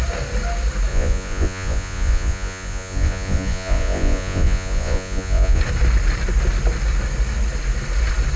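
Steady rumble of wind buffeting the microphone of a small sailboat under sail in a fresh breeze, with the rush of water along the hull underneath.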